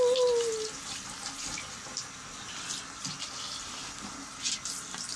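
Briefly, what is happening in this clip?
Water from a hand-held shower running and splashing over a wet dog in a bathtub, a steady hiss with small drips and splashes.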